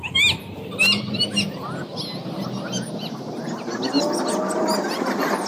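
Birds calling and chirping, with two louder calls about a second and half a second in, over a steady background hum.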